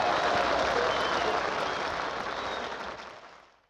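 Audience applause at the close of a comic big-band record, with a few faint pitch glides in it, fading out to silence just before the end.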